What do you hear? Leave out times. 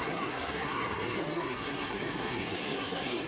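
PKP EP09 electric locomotive and its passenger coaches passing at speed.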